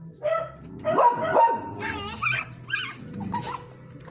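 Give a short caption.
Dogs barking and yelping in short repeated bursts.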